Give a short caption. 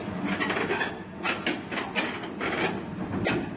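Komatsu PC200 crawler excavator travelling, its steel crawler tracks clanking and knocking irregularly over a steady diesel engine drone.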